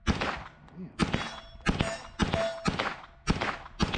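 Smith & Wesson FPC 9mm carbine fired seven times in steady semi-automatic shots, about one every half second, with a brief metallic ring after several of the shots.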